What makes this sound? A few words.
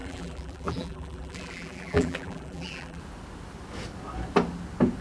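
knocks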